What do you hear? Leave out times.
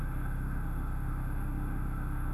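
Porsche sports car's engine idling steadily.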